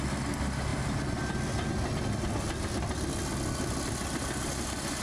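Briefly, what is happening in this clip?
Caterpillar D6H crawler dozer's six-cylinder diesel engine running steadily as the machine drives on its steel tracks, with the clatter of the tracks over the engine.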